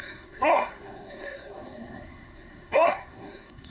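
A dog barks twice, once under a second in and again about two seconds later.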